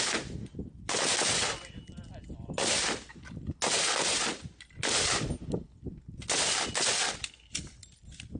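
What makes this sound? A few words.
rifle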